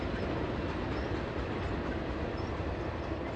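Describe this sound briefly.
Freight train of tank cars rolling past.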